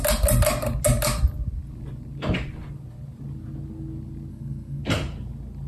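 Hampton Bay San Marino 36-inch ceiling fan running with a low steady hum. A quick run of sharp clicks and taps fills the first second and a half and is the loudest thing in the clip, followed by single clicks about two and a half and five seconds in.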